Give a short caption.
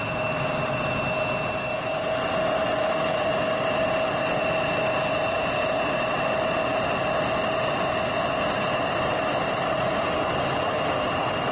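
Jet airliner's turbofan engines running steadily on the ground, a loud whine with a strong high tone held over a broad engine rush.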